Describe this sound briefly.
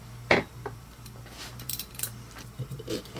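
Short M3 machine screws being driven into a 3D-printed plastic laser mount: scattered small clicks and taps of the screws and tool on the plastic, over a low hum.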